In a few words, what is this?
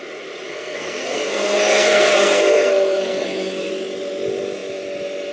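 motor scooter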